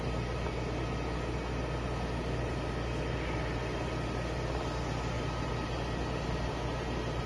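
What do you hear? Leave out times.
Diesel engine of a truck-mounted concrete boom pump running steadily at working speed, driving the hydraulics that move the boom, with a faint steady whine above the low drone.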